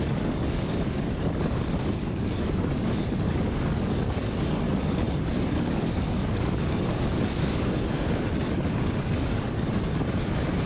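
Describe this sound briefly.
Steady road and wind noise from a car driving along a motorway, heavy in the low end.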